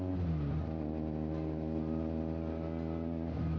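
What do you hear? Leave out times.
Benelli 300 parallel-twin motorcycle engine running through an IXIL aftermarket exhaust, loud, with a smooth, even note that the rider says a twin does not normally give.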